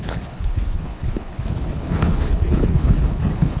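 Low, steady rumbling noise of wind and handling on the camera microphone, with faint irregular ticks.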